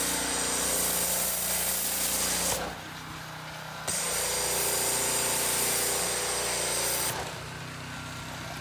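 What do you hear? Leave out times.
Pressure washer running and spraying soap through a foam cannon: a steady hissing spray over the machine's hum.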